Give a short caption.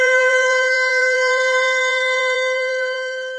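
Emergency alert siren tone.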